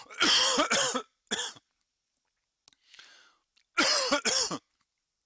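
A person coughing in three loud bouts, with the last about four seconds in.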